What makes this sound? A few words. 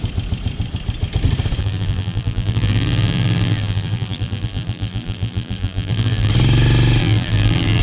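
motorcycle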